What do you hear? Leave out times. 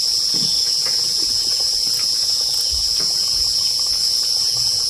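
Night chorus of crickets.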